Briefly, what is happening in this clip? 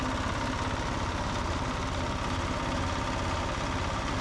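Engine of a concrete mixer running steadily.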